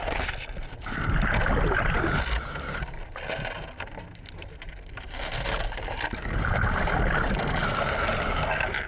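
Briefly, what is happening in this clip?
Scuba regulator breathing underwater.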